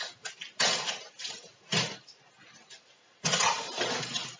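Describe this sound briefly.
Plastic-wrapped cardboard box being handled and tipped onto its side on a tile floor: a few irregular rustling, scraping bursts with short quiet gaps.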